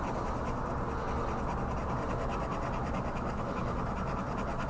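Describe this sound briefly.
Fountain pen nib scratching back and forth on planner paper, a faint steady run of many short scribbling strokes.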